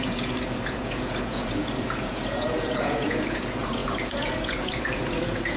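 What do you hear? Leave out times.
Water of a tabletop decorative waterfall fountain running down its rock face and splashing into the small pool below: a steady trickle, flecked with drips.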